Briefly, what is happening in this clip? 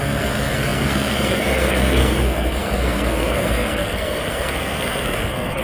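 Road traffic close by.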